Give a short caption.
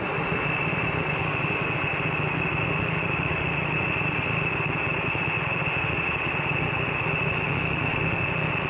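Handheld gas torch on a small fuel canister burning steadily: a loud, constant hiss of the jet flame with a steady high tone in it, unchanged throughout.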